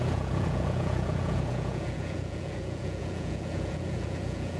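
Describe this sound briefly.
Excursion boat's engine running steadily under way: a low, pulsing hum mixed with the rush of water.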